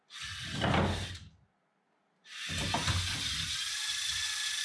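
LEGO Technic rover's electric motors whirring through their gears as its wheels climb over wooden planks: a short burst, a brief silence, then a longer steady run with a thin whine from about four seconds in.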